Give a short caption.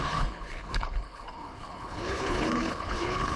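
Dirt bike engine revving up and falling back again and again, close to the microphone, with other bikes' engines around it and low wind rumble.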